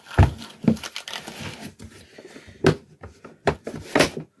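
Hard plastic PeakTech carrying case being handled and set down on carpet: a dull thump, then several sharp plastic knocks and clicks, the loudest just after four seconds, with light crinkling of a plastic vacuum bag.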